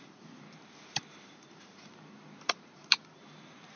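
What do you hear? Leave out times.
Sparse, irregular clicks from a computer keyboard and mouse as numbers are typed into a form and a button is clicked, about ten in all.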